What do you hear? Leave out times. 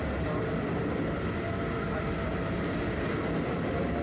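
Embraer 190 jet engines heard from inside the cabin.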